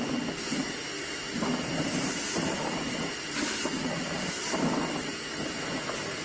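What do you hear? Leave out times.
Karcher K2 pressure washer running with a T150 rotary patio cleaner head pressed to a concrete slab: a steady hiss of high-pressure spray under the hood, over a faint steady whine.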